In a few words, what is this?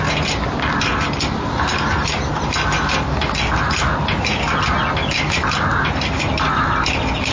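engine hoist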